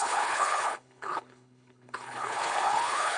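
EGO Power+ CS1804 battery chainsaw cutting into the trunk of a dead, dry tree in two runs of about a second and a half each, with a short blip between them. Its motor whine rises and falls in pitch within each run.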